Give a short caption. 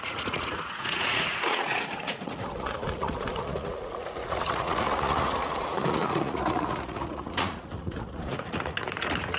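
Running water pours down a marble-run chute while balls roll and clack, knocking against each other and the channel. The rapid clicks and clatter run through most of it, with a dip in level at about the midpoint.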